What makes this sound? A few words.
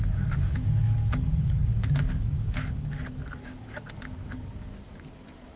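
optical drive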